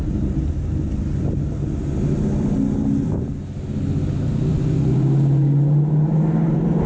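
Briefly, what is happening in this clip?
Ford Mustang GT's 5.0 V8 with aftermarket X-pipe and axle-back exhaust, heard from inside the cabin while driving, running steadily.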